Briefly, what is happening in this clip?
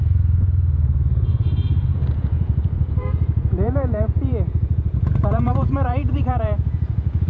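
Motorcycle engine running while riding, heard from the rider's seat with wind rushing over the microphone; its pitch shifts a few times with the throttle.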